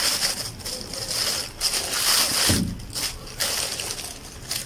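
Soft rustling of a small paint-loaded sponge being dabbed against a lace-wrapped plastic bottle, in short stretches, with a low soft bump a little under three seconds in.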